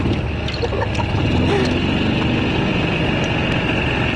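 Golf cart running as it drives across the fairway: a steady low rumble, with a steady high whine joining after about a second and a half.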